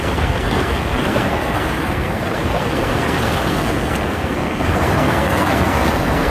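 Sea surf washing against a rocky shore: a steady wash of water that swells a little louder about four and a half seconds in.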